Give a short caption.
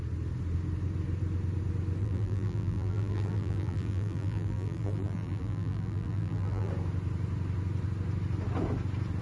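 Diesel engines of earthmoving machines, a small bulldozer and mini dump trucks, running under load with a steady low engine note.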